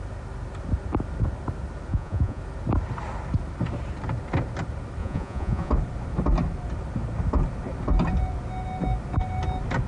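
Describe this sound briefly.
Scattered raindrops tapping irregularly on the car's windshield and roof, over a low rumble inside the car.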